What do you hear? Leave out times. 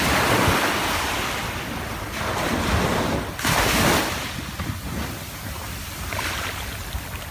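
Small waves washing up onto a sandy beach, the surf swelling and fading several times, with wind buffeting the phone's microphone as a steady low rumble.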